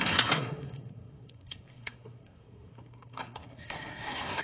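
Rustling and small metallic clicks as a screw and a grounding-wire ring connector are handled and fitted by hand. Near the end, a cordless impact driver runs for under a second, driving the screw.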